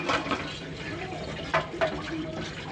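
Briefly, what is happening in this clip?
Aloo gobi curry cooking in a steel kadai, its gravy bubbling and crackling steadily.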